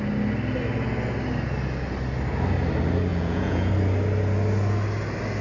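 Semi-trucks passing close by on the road: a steady low diesel engine drone that swells to its loudest about three and a half to four and a half seconds in as a truck goes past.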